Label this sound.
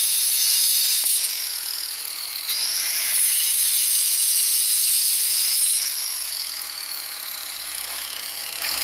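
angle grinder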